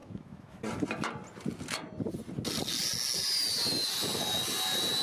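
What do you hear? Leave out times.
Angle grinder with a wire cup brush scouring rust off an old broadaxe head, a loud steady rasp with a high motor whine that sags and rises as the brush is pressed and eased.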